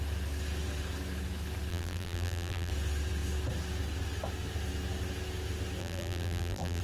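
A few light clicks and knocks from a kitchen cart's wooden cabinet door being handled and swung open, the sharpest click near the end, over a steady low hum.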